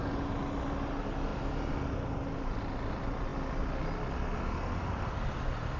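KTM Duke 390's single-cylinder engine running steadily on the move, with steady wind and road noise.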